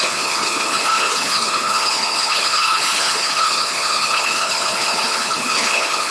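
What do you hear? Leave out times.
Blade 120 SR sub-micro fixed-pitch RC helicopter in flight.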